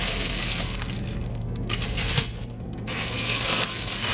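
Clear plastic packaging crinkling and rustling as it is pulled open by hand, easing off for a moment about two seconds in. A steady low hum runs underneath.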